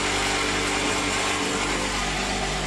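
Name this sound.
electric motor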